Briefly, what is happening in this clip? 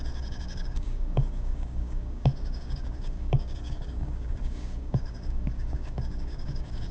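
A bare stylus nib scratching across an iPad screen covered with a paper-texture film, in short repeated strokes, with small sharp taps as the pen touches down.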